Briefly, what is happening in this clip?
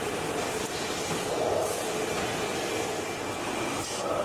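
Automatic shopper bag making machine running.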